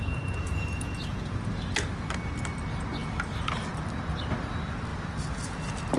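Small metal tools being handled: sockets on a socket rail clinking and rattling, with a loud sharp clink about one and a half seconds in and another near the end.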